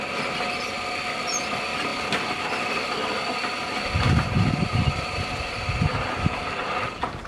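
Old sliding-gate motor with worn, damaged mechanics running under power, a steady high-pitched whine or squeal as the gate slides open. Low rumbling knocks join about halfway through, and the whine cuts off near the end.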